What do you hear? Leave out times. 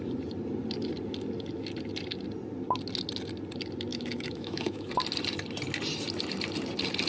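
Segmented plastic fidget toy being flexed, its joints clicking and rattling in bursts of rapid clicks.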